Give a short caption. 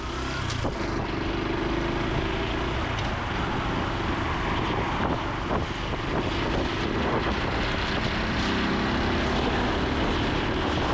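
Honda Super Cub C125's single-cylinder engine and exhaust while riding.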